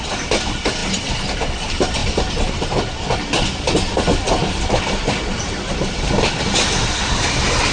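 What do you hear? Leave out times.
Pakistan Railways passenger train running along the track, heard from an open coach window: a steady low rumble with the wheels clattering over the rails in many sharp clicks.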